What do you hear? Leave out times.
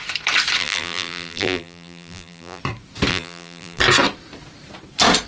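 Hands picking up and handling a small DJI Air Unit module and an MMCX antenna plug: irregular small clicks and knocks of plastic and metal parts, with light rustling.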